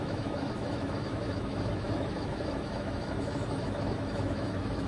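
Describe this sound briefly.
Metal lathe running steadily, its spindle turning a steel pin against the cutting tool.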